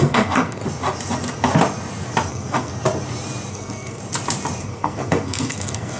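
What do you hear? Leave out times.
Metal knife and fork clicking and scraping against a plate while bread is cut, in irregular taps and short scrapes.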